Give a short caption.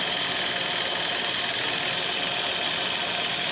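Paper stick making machine running steadily as its roller rolls wood-pulp paper into sticks.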